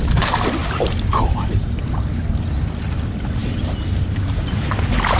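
Water splashing at the side of a bass boat as a hooked bass thrashes at the surface near the bow. There is a burst of splashing about half a second in and a louder one near the end, over a steady low rumble.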